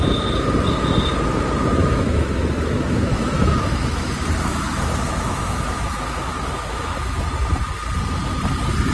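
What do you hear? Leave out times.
Yamaha motorcycle cruising steadily at about 45 km/h: engine running under a dense wash of wind and road noise, with a thin steady whine over it.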